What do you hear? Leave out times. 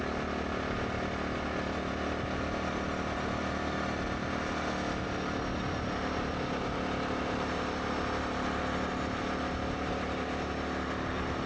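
ATV engine running while the quad rides along at road speed.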